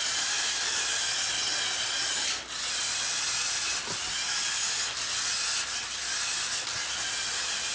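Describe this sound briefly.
Battery-powered toy motor and plastic gear train of a motorized building-block spider (Lepin 24010, a Lego Monster Dino clone) running steadily as it walks.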